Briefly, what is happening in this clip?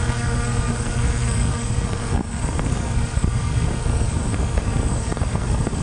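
DJI Phantom quadcopter's four brushless electric motors and propellers in flight, picked up by the GoPro mounted on the drone: a steady buzzing whine of several pitches over a low rush of prop wash.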